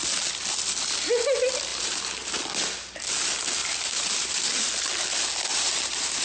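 Clear plastic bag crinkling and rustling as a purse is pulled out of it, with sharp crackles about two and a half seconds in and again near the end.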